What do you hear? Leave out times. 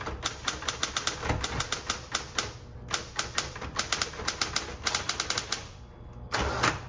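Smith-Corona Electra 210 electric typewriter being typed on quickly.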